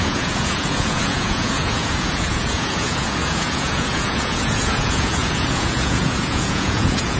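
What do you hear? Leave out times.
Steady rushing of a flash-flood torrent of water pouring through a street.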